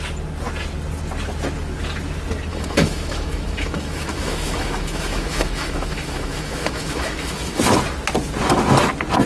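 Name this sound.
rummaging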